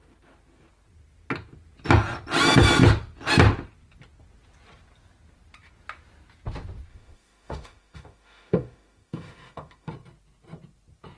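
Cordless drill driving a screw to fix a shelf bracket, running in a few short bursts between about one and a half and three and a half seconds in. After that come scattered light knocks and clicks as the bracket and rail are handled.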